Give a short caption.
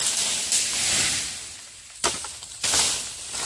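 Chopping wood.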